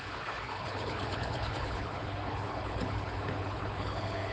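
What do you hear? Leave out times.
Steady traffic noise of a city street, a continuous even rumble and hiss.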